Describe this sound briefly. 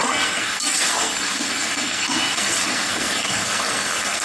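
Sliced onions and green capsicum frying in oil in a steel wok, a steady sizzle.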